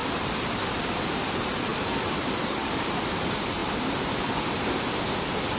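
River rapids: whitewater rushing over and around rocks in a steady, unbroken rush of water.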